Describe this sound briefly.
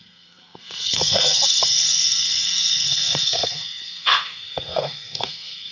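Small battery-powered toy train motors whirring with a high buzz.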